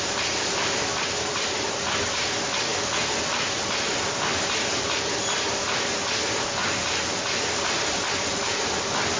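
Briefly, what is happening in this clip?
Servo-driven Norpak HSi high-speed envelope inserter running: a steady mechanical clatter of rapid, regular clicks over a hiss and a steady hum.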